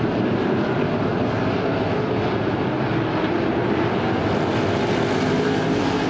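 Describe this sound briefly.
A field of V8-powered IMCA dirt-track race cars running at speed around the oval. Their engines blend into one loud, steady wall of sound.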